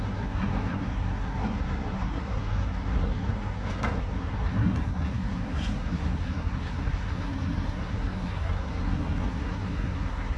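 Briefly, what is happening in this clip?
Heavy diesel engines running steadily as a CAT log loader works beside an idling Kenworth T800 logging truck.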